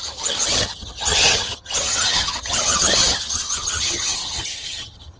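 A 1:10 scale FTX Vantage 4x4 RC buggy running on its sensorless brushless motor. It whines in three throttle bursts, short ones at the start and about a second in, then a longer one of about three seconds, with the tyres scrabbling on loose dirt.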